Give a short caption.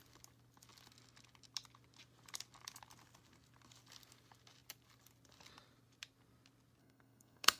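Plastic doll packaging crinkling, with scattered small clicks as hands work a doll loose from its box fastenings.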